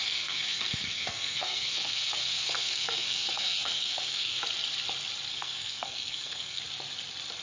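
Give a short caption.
Marinated chicken pieces sizzling in very hot oil in a wok as the yogurt marinade is scraped in from a glass bowl.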